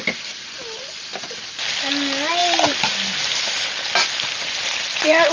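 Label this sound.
frying food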